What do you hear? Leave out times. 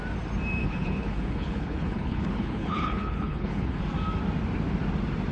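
An ALCO WDM-3D diesel locomotive's engine chugging hard as it approaches with its train.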